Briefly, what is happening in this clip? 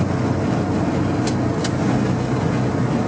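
Scania 164L 480 V8 truck engine pulling steadily at road speed.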